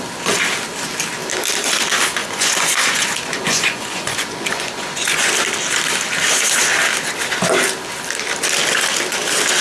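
Rustling and crinkling of leaves and stems as sprigs of holly and other greenery are handled and bound into a bouquet around a stick, with scattered light clicks from the twigs.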